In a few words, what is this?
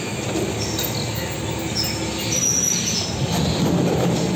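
bird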